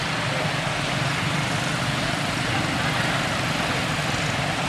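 Steady outdoor background noise, an even hiss with a low hum beneath it and no distinct events.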